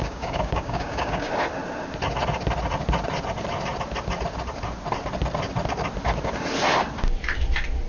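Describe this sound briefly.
A person panting and breathing hard.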